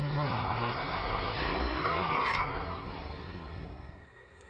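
A car skidding: engine noise under a rush of tyre noise, with a tyre squeal about two and a half seconds in, fading out after about three seconds.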